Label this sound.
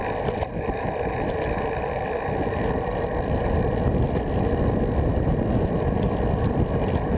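wind noise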